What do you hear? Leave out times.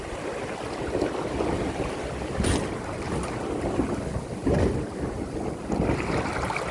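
Sailboat under way in choppy water: a steady rush of water along the hull and wind on the microphone.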